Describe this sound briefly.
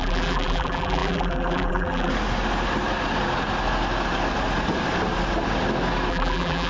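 Two coupled British Rail Class 185 diesel multiple units passing and pulling away, a steady diesel rumble with wheel and rail noise.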